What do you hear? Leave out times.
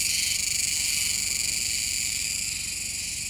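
Chorus of Kuroiwa tsukutsuku cicadas (Meimuna kuroiwae) calling together: a dense, steady high-pitched buzz.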